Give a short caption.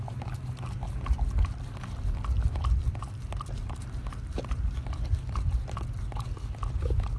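Boxer-mix dogs chewing raw salmon heads.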